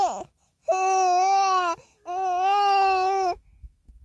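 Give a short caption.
An infant crying: five high wails in a row with short breaths between them.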